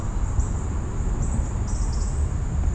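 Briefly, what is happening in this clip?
Insects trilling.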